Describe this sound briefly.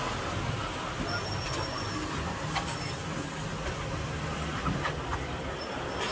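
Road traffic going by.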